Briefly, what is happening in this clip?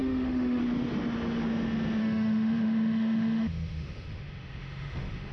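2012 BMW S1000RR's inline-four engine heard from on the bike with wind rush, its note falling steadily as the bike slows.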